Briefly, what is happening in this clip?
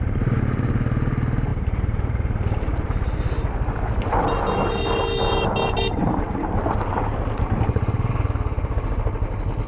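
Royal Enfield Classic 350 single-cylinder engine running under way on a rough dirt track.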